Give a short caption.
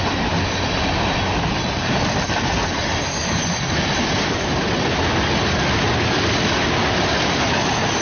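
Covered hopper cars of a mixed freight train rolling past close by: a steady, loud rumble and clatter of steel wheels on the rails, with a thin high wheel squeal coming and going.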